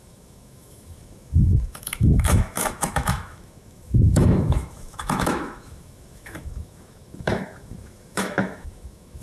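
Chef's knife chopping small scorpionfish into pieces, through flesh and bone, on a plastic cutting board. Starting about one and a half seconds in, there are around ten irregular knocks of the blade striking the board, some in quick pairs.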